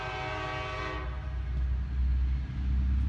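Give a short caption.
Diesel freight locomotive's horn sounding two long blasts, one short and one long: the standard warning for a grade crossing ahead. Beneath and after it the locomotive's engine rumbles, growing steadily louder as the train approaches.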